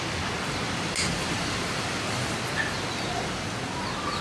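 A single sharp snip of hand cutters closing through the outer sheath of electrical flex, about a second in.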